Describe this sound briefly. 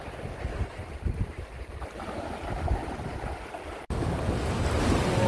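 Small waves washing in over shallow sand around bare feet, a steady rush of shallow surf.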